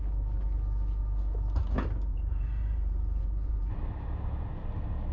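Steady low rumble of a passenger vehicle in motion, heard from inside, with a single sharp knock about one and a half seconds in. About three and a half seconds in it changes abruptly to another, duller steady rumble.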